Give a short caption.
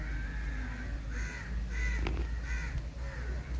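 A bird cawing.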